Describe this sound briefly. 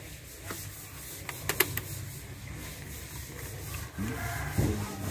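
Hand work on parts beside a car's radiator.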